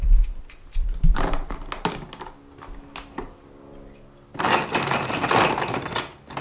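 Small steel parts clicking and clinking while the shift detent ball bearings are handled and fitted into a transmission case, with a denser jingling rattle of loose metal parts about four and a half seconds in.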